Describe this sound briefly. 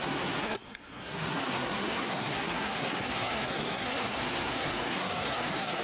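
Waterfall plunging into a pool.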